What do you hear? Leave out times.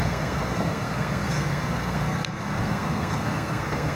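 Steady rush of shallow river water flowing over a gravel bed.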